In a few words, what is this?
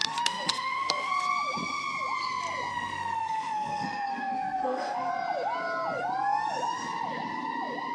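siren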